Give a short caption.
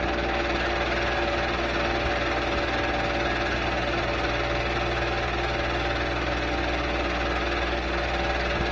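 Super 8 film projector running: a steady mechanical whir from its motor and film transport that does not change.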